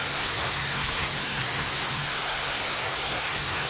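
Steady rushing of a waterfall spilling into a shallow pool, heard from behind the falls.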